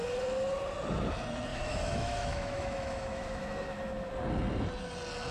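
Sur-Ron X electric dirt bike's motor whining steadily at a gentle cruising speed, the whine rising slightly in pitch in the first second. Under it runs a low rumble that swells a few times.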